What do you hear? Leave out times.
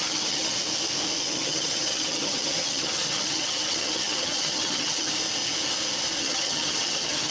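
Candy GO4 1274 LH washing machine running a delicate wash cycle as its drum turns: a steady rushing noise.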